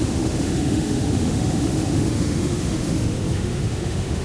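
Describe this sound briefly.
Heavy rain pouring down steadily onto a flooded street and garden, its sound mostly deep and low.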